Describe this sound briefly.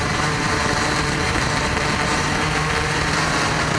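Small multirotor drone's motors and propellers buzzing steadily at a nearly constant pitch while it hovers low, heard loud and close through the drone's own camera.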